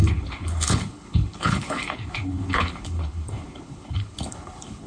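A woman chewing a mouthful of breaded meat cutlet close to the microphone: soft, irregular mouth sounds with a few sharp clicks.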